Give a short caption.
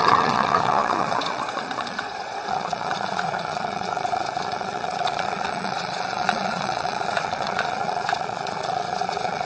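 Underwater sound on a coral reef.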